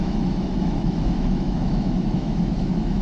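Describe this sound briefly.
Container train rolling away along the line: a steady low rumble of wheels on rail.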